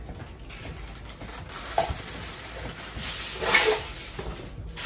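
Reynolds Wrap aluminium foil being pulled out of its box and crinkled as a sheet is drawn off, with a louder crackle about three and a half seconds in.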